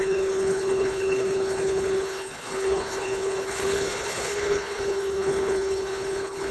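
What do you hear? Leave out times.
Pressure washer running steadily, its motor hum under the hiss of the spray.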